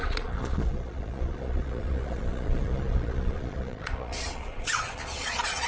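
Steady low rumble, with a stretch of dry rustling and handling noise from about three and a half seconds in as a small crucian carp is landed.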